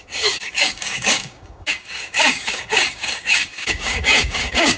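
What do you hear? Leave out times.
Folding hand saw cutting through a dry branch.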